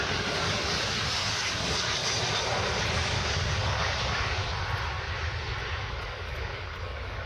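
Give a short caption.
Airbus A330-300 jet engines at takeoff thrust as the airliner rolls past, rotates and lifts off.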